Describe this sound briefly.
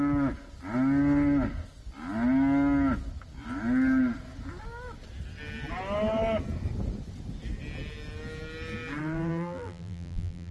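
Cattle mooing over and over.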